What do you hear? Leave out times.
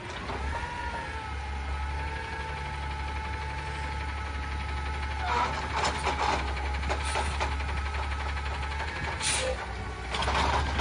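Peterbilt 320 front-loader garbage truck with an Amrep body, engine running and revving up to drive the hydraulics as the fork arms lift a container over the cab.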